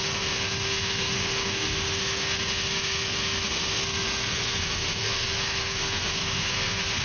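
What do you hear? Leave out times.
CNC profile-cutting torch cutting through a steel plate: a steady, even hiss.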